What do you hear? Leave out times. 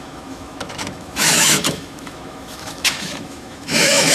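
Stihl 2-in-1 sharpener's round and flat files rasping across a chainsaw chain, sharpening each cutter tooth and lowering its depth gauge in one pass, in repeated push strokes.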